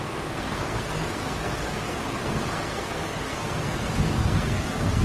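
Heavy rain falling steadily, with a low rumble of thunder building from about three and a half seconds in.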